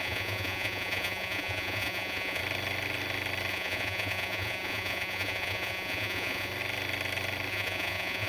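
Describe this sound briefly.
Engine of a concrete mixer running steadily, with no change in speed.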